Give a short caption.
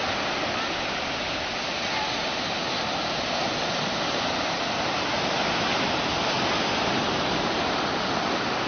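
Ocean surf: a steady, even rushing roar of breaking waves.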